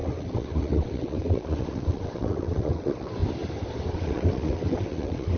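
Strong gusty wind buffeting the microphone in an uneven low rumble, over the wash of surf breaking on a sandy beach.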